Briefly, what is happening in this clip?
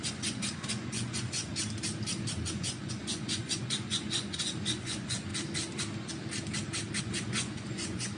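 Hand-held julienne peeler scraping down a peeled green mango in rapid repeated strokes, cutting it into thin shreds that fall into a plastic colander.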